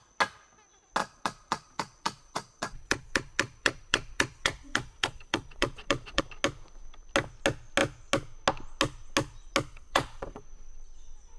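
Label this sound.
hammer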